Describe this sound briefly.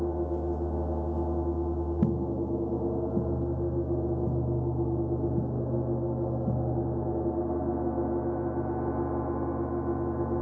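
A 36-inch (90 cm) KI gong played continuously with a soft mallet: a sustained wash of many overlapping ringing tones.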